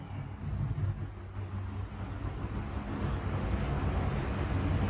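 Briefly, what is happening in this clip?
A low, noisy rumble that grows steadily louder.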